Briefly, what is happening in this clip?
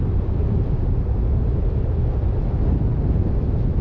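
Steady low rumble of road and wind noise from a moving vehicle, even throughout with no engine note standing out.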